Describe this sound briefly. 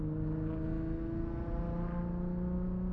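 Nissan 350Z's V6 engine heard from inside the cabin, accelerating through the gears.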